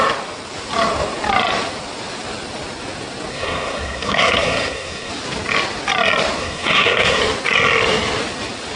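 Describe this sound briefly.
Fallow bucks groaning in the rut.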